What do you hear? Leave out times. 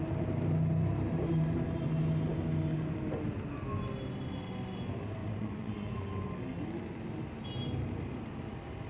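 Engine and cabin noise of a city bus heard from inside while it drives through traffic, the engine note rising and falling with speed and gear changes.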